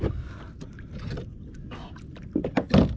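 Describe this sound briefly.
Irregular knocks and thumps on a fishing kayak.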